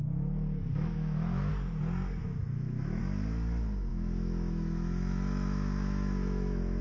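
Polaris RZR side-by-side's engine revving hard, its pitch swinging up and down as it slides across the snow, then holding a steady pitch from about halfway through.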